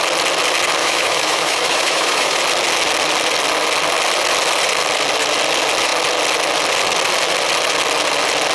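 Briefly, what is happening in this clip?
FPV model aircraft's motor and propeller running steadily, heard from the onboard camera.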